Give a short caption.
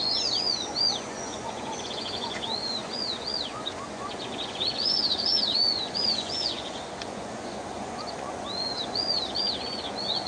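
Birds singing in the pre-dawn chorus.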